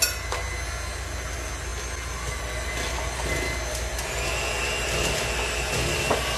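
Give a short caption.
Electric hand mixer running steadily, beating flour into thick peanut butter batter in a plastic bowl.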